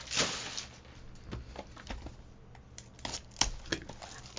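Scattered rustling, crinkling and light knocks of trading-card pack wrappers and cardboard card boxes being handled on a table, with a few separate clicks about one and a half seconds in and a cluster over three seconds in.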